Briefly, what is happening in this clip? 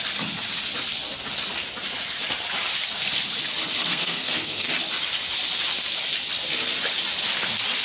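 Water from a hose jetting onto a metal farm trailer's bed and splashing off onto the wet ground: a steady hiss with spatter.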